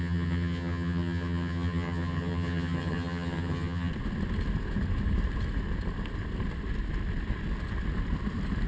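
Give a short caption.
Steady rushing noise of a dog sled running over packed snow, with low wind rumble on the microphone.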